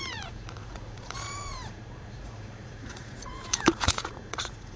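Four-week-old kitten mewing: two high mews that fall in pitch in the first two seconds, and a shorter one about three and a half seconds in. Just after it come a few sharp knocks and clicks, the loudest sounds here.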